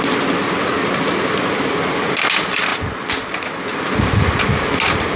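Sharp clicks and crackles of hard baked clay and stone pieces: a cluster of several about halfway through, a few single ones after, the loudest a little before the end, over a steady background hum.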